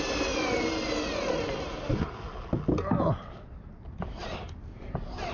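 Cordless drill driving a screw into old timber, its motor whine falling steadily in pitch as it slows under the load, on a nearly flat battery. It stops about two seconds in, followed by a few short knocks and clicks.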